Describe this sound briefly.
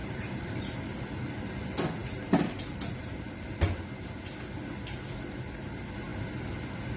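A wide pot of creamy chicken sopas at a boil: a steady bubbling hiss over a low hum, with scattered small pops.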